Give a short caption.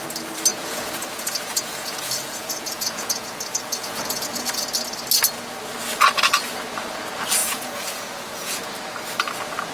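Hex key turning M4 cap-head screws that fix a plastic junction box to a steel frame.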